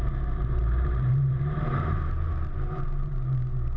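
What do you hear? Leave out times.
Vehicle engine running steadily as it drives along, with road noise underneath.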